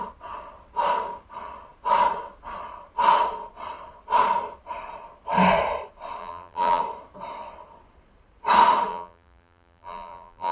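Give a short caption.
A man's hard, rhythmic breathing while exercising.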